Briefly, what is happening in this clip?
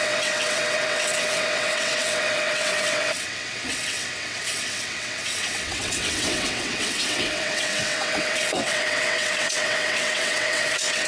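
3D printer's geared filament extruder stepper motor whining steadily through rapid back-and-forth retractions of the filament, with regular faint ticks and a few sharp clicks.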